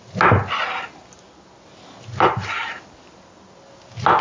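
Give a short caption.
Chef's knife cutting through a block of fish cake and striking a wooden cutting board: a few light taps.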